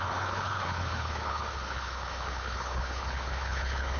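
Mahindra Thar's diesel engine running at low revs, a steady low hum, as the jeep crawls through deep snow.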